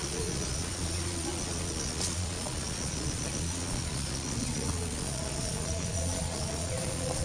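Outdoor ambience: a steady low hum with faint, high insect chirping that repeats in short trills.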